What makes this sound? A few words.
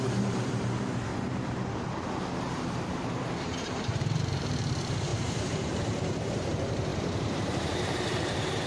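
motorcycle engine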